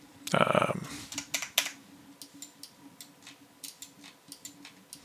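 Computer keyboard typing: a scatter of light, quick key clicks, with a short louder rush of noise about half a second in, over a faint steady hum.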